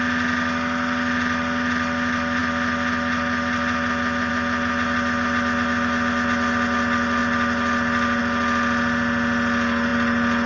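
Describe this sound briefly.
Ig-Max 1607 500W computer power supply running: a steady whirring drone with a low hum and a higher whine, holding constant throughout.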